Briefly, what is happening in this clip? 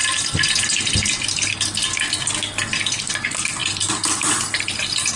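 Hot oil in a cooking pot sizzling and crackling as dried curry leaves and dried fenugreek leaves (kasuri methi) fry in it.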